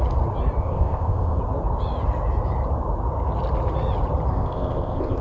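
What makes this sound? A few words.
bird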